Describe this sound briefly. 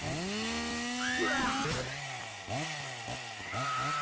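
Chainsaw engine revving over and over, its pitch swelling up and dropping back in quick pulses, with a few stretches held at a steady high rev.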